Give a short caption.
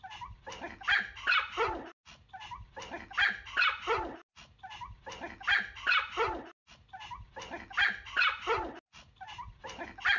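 Small dog, a white Pomeranian, yapping in bursts of three or four quick barks.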